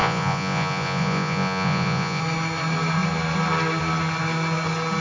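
Ortur Aufero CNC router's spindle motor running with a steady whine while its bit carves into a wooden board.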